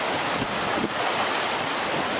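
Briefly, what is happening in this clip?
Sea surf washing and breaking over jagged shore rocks, with wind buffeting the microphone.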